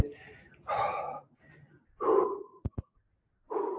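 A man breathing heavily, three long, audible breaths a second or so apart, winded as he recovers from a hard interval of leg exercise. Two small clicks come between the second and third breath.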